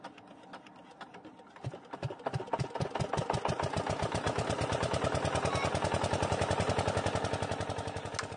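Homemade toy tractor's motor-driven engine starting after a hand crank: a few separate thumps that quicken into a fast, even chugging, like a single-cylinder engine idling. A sharp click sounds near the end, just before it cuts off.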